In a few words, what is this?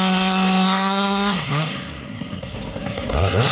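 chainsaw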